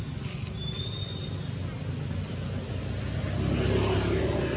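Low rumble of a distant engine, swelling about four seconds in, with a thin high steady tone above it.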